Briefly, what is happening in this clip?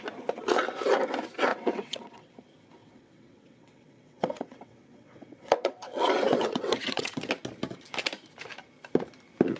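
Tokyo Marui G3 SAS airsoft electric gun with 18:1 gears, a double sector gear and its stock air nozzle, firing single shots into a chronograph.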